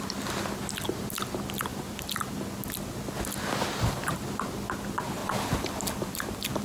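Close-miked ASMR clicks: many irregular, sharp, crackly wet clicks, several a second, with no speech.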